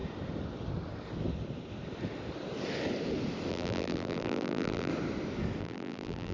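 Wind buffeting the microphone over the steady rush of ocean surf on a beach, with a louder hissing surge about three seconds in.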